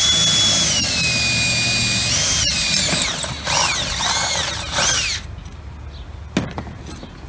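DeWalt cordless drill whining with its bit spun and wiggled in a freshly drilled hole in an aluminum pot to clear the burrs. It speeds up at the start, drops in pitch partway through, then rises and falls a few times before stopping after about five and a half seconds. A click and a knock follow near the end as the drill is put down.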